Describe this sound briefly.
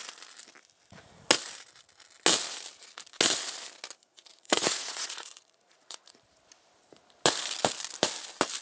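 A laptop burning after being shorted across a 48 V bank of four lead-acid batteries in series, spitting sparks with sharp cracks and pops at irregular intervals.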